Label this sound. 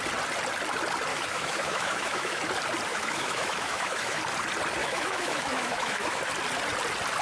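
stream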